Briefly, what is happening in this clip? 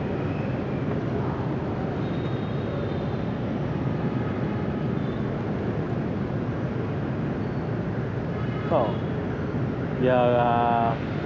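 Dense city motorbike traffic at an intersection: many scooters idling and passing in a steady rumble.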